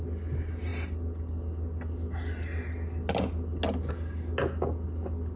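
Screwdrivers clacking against each other and the wooden workbench as a pile of them is rummaged through by hand: a few sharp clicks in the second half, the loudest about three seconds in, over a steady low hum.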